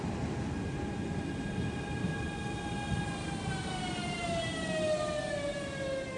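Electric passenger train slowing into a station. Wheel-on-rail rumble runs throughout, with a whine that sets in about half a second in and falls steadily in pitch through the second half as the train brakes toward a stop.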